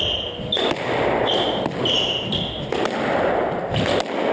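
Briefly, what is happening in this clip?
Squash rally: the hard rubber ball cracking off racquets, walls and floor at irregular intervals, with sneakers squeaking and footsteps on the hardwood court floor.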